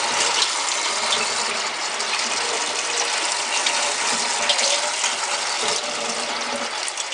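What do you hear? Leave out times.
Kitchen faucet running a steady stream of water onto a heated metal engine part in a stainless steel sink, quenching it, with a few light clinks of the part against the sink.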